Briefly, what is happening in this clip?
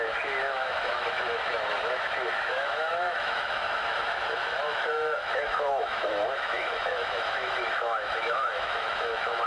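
Ham operators' voices received on a Ranger RCI-69FFC4 ten-meter radio, coming through its speaker thin and narrow, over steady static hiss.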